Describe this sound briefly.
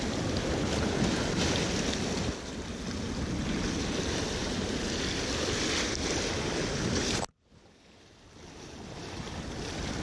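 Small waves washing against the rocks of a jetty, with wind buffeting the microphone.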